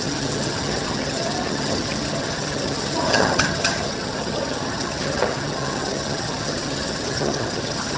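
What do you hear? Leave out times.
Whole chickens deep-frying in hot oil, a steady sizzle.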